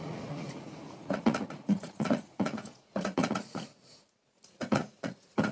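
Close-up eating sounds: a string of short, wet mouth smacks and chews in two clusters with a pause in between.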